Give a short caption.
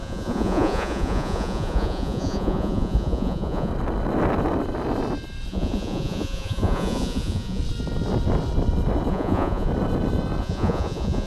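Small electric flying wing's brushless motor and propeller (Quantum 2204 2300 kV on a Gemfan 6045 prop) whining in flight. The pitch rises and falls repeatedly as the wing flies around, over a steady low rumbling noise.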